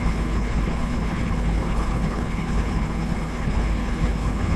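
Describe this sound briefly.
A steady low hum with a deep rumble and several held tones above it, fluttering slightly in loudness.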